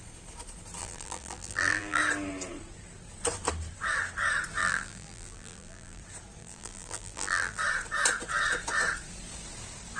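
Crows cawing faintly in short runs of two to six caws, about three a second, with a few light clicks between the runs.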